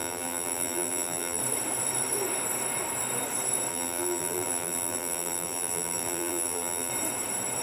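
Stationary EMU800-series electric multiple unit standing at an underground platform, its onboard equipment humming steadily with several high, steady whines above the hum.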